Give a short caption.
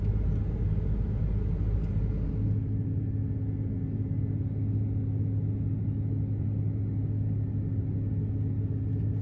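Steady machine rumble and hum from a combine harvester running while it cuts grain, heard from inside the cab.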